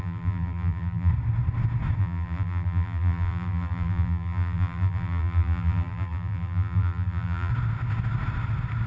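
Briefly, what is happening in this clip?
Vehicle driving at steady speed on an open road: a constant low drone of engine and road noise, with a steady higher hum over it and no change in pace.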